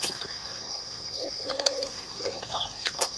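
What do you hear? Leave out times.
Steady high-pitched insect drone, with a few short bird chirps and scattered clicks of lip-smacking and chewing from someone eating by hand.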